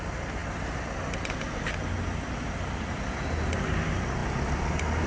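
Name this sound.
traffic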